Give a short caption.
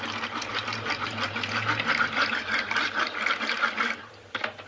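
Electric hand mixer with twin beaters running through curd and powdered sugar in a plastic bowl, whipping it to a smooth paste.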